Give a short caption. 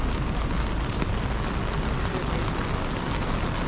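Steady rain on a wet city street: an even hiss with a low rumble of traffic beneath.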